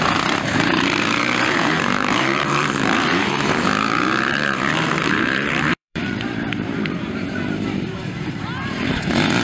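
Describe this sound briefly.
Off-road motorcycle engines revving hard as dirt bikes accelerate and pass close by on a dirt track, their pitch rising and falling through the throttle and gear changes.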